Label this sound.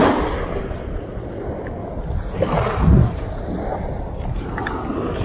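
waves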